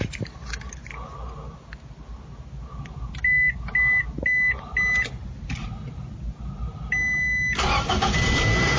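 A 2009 Scion tC being remote-started in neutral: four short beeps and then a longer beep, after which the car's 2.4-litre four-cylinder engine starts about seven and a half seconds in and keeps running, with more short beeps over it.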